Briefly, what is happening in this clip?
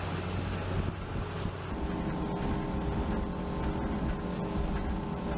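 Suzuki outboard motor running at speed as the boat planes, with rushing wake water and wind on the microphone.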